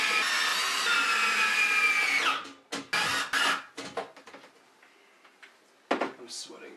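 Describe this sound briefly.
Orange cordless power drill run against the wall.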